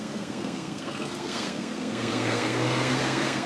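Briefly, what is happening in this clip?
Street traffic with people talking in the background, the words not made out.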